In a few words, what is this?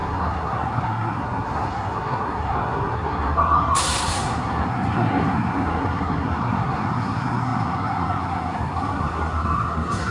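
siren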